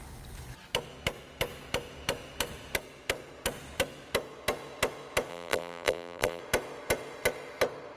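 Hammer blows on a 1/8 by 1/2 inch steel flat bar clamped in a bench vise, bending it over to a 90-degree angle. The blows come at a steady pace of about three a second for some seven seconds, each one followed by a short metallic ring.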